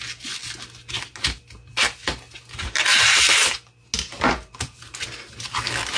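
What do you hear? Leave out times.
Knives in plastic sheaths being pulled out of a cardboard packaging insert.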